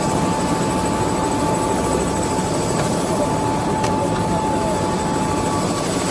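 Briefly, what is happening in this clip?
Military helicopter running on the ground close by, its rotor and turbine noise loud and steady with a high turbine whine throughout.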